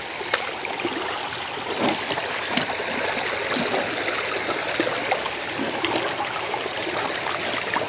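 Shallow stream running over stones: a steady trickling wash of water, with a few faint ticks.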